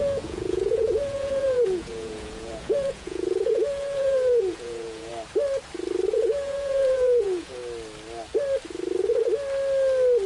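Puter pelung, a long-voiced barbary dove, cooing: four repeated coo phrases about three seconds apart, each a buzzy rise into a long held note that drops at the end, then a short wavering double note.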